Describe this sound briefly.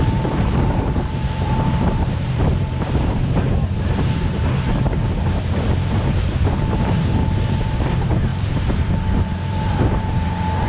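Motor boat running at speed over open sea: a steady low engine drone with a thin whine above it, water rushing and spraying along the hull, and wind buffeting the microphone.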